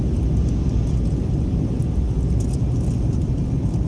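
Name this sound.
airliner cabin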